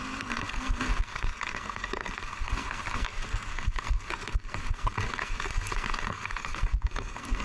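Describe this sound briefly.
Off-road dirt bike engine running hard through a trail ride, its pitch rising and falling with the throttle, over a constant clatter of knocks from the rough ground and rain pattering on the machine.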